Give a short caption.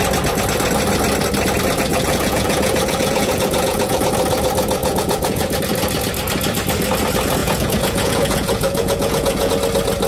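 Excavator-mounted hydraulic rock breakers hammering rock in a rapid, steady stream of blows, with the excavators' diesel engines running underneath.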